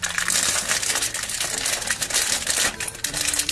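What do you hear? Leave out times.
Clear plastic wrapper of a toy blind bag crinkling and crackling as fingers squeeze and work it open, an irregular stream of crackles.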